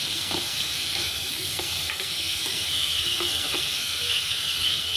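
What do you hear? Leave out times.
Diced pumpkin sizzling in hot oil and masala in a metal kadhai while a steel spoon stirs it, with scattered scrapes and clicks of the spoon against the pan over a steady frying hiss.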